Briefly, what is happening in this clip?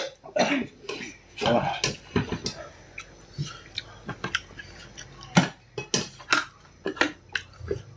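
A person eating close to the microphone: chewing and mouth smacks with clinks of dishes and cutlery.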